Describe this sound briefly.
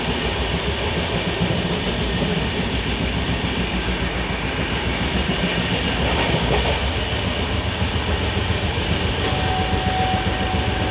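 Express passenger train coach running at speed, heard from the vestibule by the door: a steady loud rumble and rattle of the wheels on the track.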